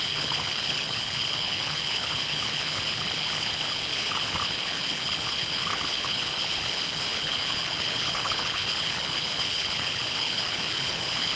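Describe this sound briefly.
Kawasaki ZR-7S air-cooled inline-four engine running as the motorcycle rides at speed, under a loud steady rush of wind on the bike-mounted microphone, with a constant high whine.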